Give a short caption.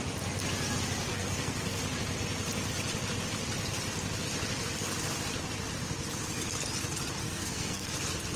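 Engine of a motorized wooden river boat running, slowly fading as the boat moves away.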